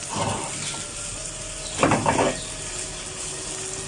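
Wooden spoon stirring and turning mashed potatoes in a nonstick frying pan: two brief scrapes, a small one about half a second in and a louder one about two seconds in, over a faint steady background.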